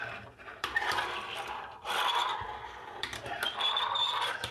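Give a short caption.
Stationery (plastic highlighter pens, a plastic protractor and a small metal pencil sharpener) being slid and set down on a tabletop by hand: rasping scrapes with a few light knocks as the pieces are put in place.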